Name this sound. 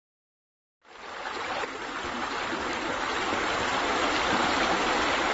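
fountain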